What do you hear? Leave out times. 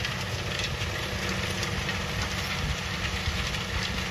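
John Deere tractor's diesel engine running steadily at an even pitch, with faint scattered clicks over it.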